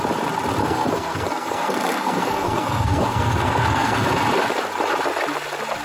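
Royal Enfield Himalyan's single-cylinder engine running as the motorcycle rides along a dirt road, heard from the rider's seat.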